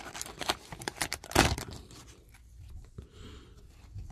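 Trading-card pack wrapper being torn open and crinkled, with a sharp loud rip about one and a half seconds in. After that come only faint rustles as the cards are handled.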